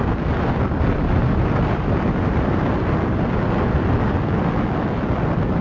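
Steady wind rush on a helmet-mounted camera's microphone and the rumble of a mountain bike moving at speed over a dirt trail.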